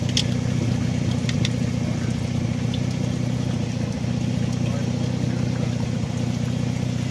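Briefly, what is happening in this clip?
A vehicle engine idling steadily.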